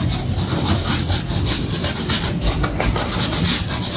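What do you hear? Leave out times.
A paintbrush scrubbing acrylic paint onto paper in many short, irregular back-and-forth strokes.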